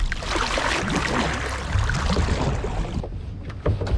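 Kayak paddle strokes splashing in the water. About two and a half seconds in, the splashing stops and a few sharp knocks follow, the loudest near the end.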